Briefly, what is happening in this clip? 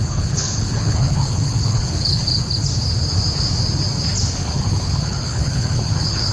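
Insects trilling in a steady high-pitched chorus, with stretches where the trill pulses rapidly, over a steady low rumble.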